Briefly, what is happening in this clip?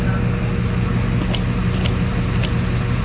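Diesel fuel running from a pump nozzle into a truck's tank on the nozzle's lowest flow setting, over a steady low hum, with a few light clicks.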